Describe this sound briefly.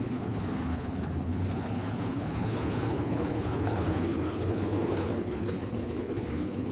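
A pack of BriSCA F1 stock cars racing around a shale oval, their big V8 engines running together in a loud, continuous din, with faint rises in pitch as engines rev.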